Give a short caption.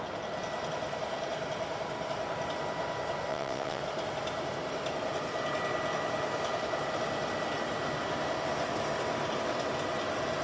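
Steady machinery hum from a passing lake freighter, the steamer Philip R. Clarke, with a few steady tones over a low rumble, growing slowly louder as she draws abeam.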